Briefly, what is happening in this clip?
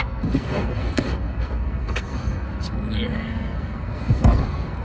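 Handling noise from a 2021 Ford Bronco Sport's interior: a hand rubbing and tapping the plastic cargo-area and door trim and shifting the rubber mats. Scattered sharp knocks and clicks sound over a steady low rumble.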